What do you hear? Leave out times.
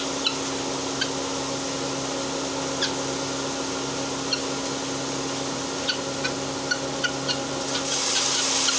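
Electric-motor-driven posho mill (hammer mill) running steadily while grinding maize, with a steady hum.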